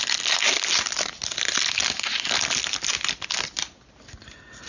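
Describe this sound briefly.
The foil wrapper of a 2018-19 Upper Deck Series 1 hockey card pack being torn open and crinkled by hand.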